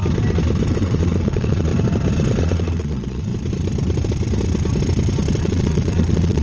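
Several dirt bike engines running together, heard up close with a rapid, steady low firing patter.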